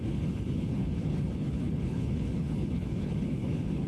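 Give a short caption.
Steady cabin drone of an Airbus A319 in flight, from its two IAE V2524-A5 turbofan engines and the air rushing past the fuselage. The sound is a deep rumble with faint steady tones above it.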